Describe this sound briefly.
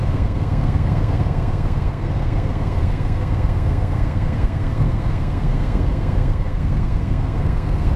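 Motorcycle engine running steadily at cruising speed, a constant low drone mixed with wind and road noise.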